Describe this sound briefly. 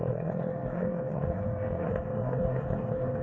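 Motorcycle engine idling.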